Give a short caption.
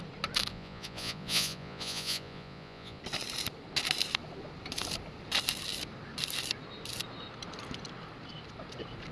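Light clinking and scraping of small metal parts being handled in a workshop.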